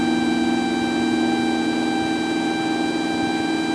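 Cessna 172SP's four-cylinder Lycoming engine and propeller droning steadily in cruise-climb power, heard inside the cockpit as an even hum with several steady tones over a rushing noise.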